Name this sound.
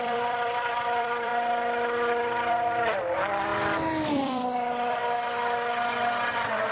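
rally car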